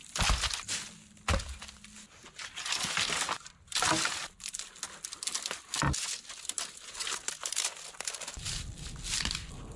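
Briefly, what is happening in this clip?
Dry dead branches and sticks snapping as they are broken for firewood, by hand and underfoot: a string of sharp cracks at irregular intervals.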